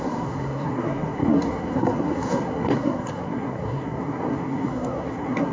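Multimeter test probes and a clear plastic relay being handled: three short clicks and taps as the probe tips meet the relay pins, the loudest about two and a half seconds in, over a steady low hum.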